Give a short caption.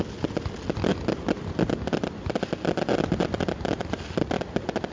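Fireworks display going off without a break: a dense stream of bangs from bursting aerial shells mixed with crackling.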